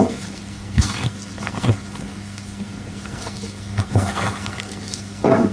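Hand-embroidery handling noise: a needle and silk ribbon drawn through coarse woven fabric held in a plastic embroidery hoop, with fingers rubbing the cloth. About five short scratchy rustles, the loudest near the end, over a faint steady hum.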